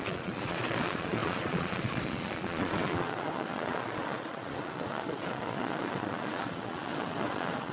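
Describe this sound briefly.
Plastic ice-fishing sleds dragged over fresh snow, a steady scraping hiss with the crunch of footsteps.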